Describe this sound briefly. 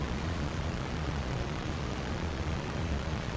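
Waterfall in full spring flood, swollen with melting snow: a loud, steady rush of water that holds even throughout.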